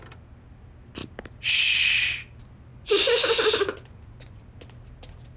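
Young children giggling behind their hands: a breathy, unvoiced snicker about one and a half seconds in, then a short, choppy voiced giggle about a second later, with a few faint clicks at the very start.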